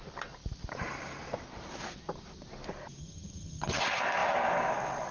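Seneca Dragon Claw .50 caliber big-bore PCP air rifle firing a single shot on its high-power setting about three and a half seconds in: a sharp report followed by a long fading echo. Two light clicks come near the start.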